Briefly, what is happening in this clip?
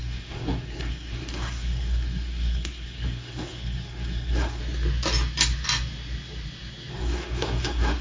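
Small plastic sewing clips clicking and rattling as they are picked up from the table and snapped onto the top edge of a tote bag: scattered, irregular light clicks over a faint low hum.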